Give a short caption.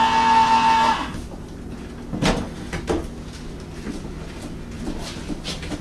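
Electric can opener motor whining steadily.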